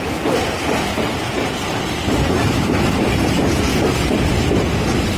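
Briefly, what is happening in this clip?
Freight train of open-top freight wagons rolling past at close range, wheels clacking over the rail joints with some wavering wheel squeal.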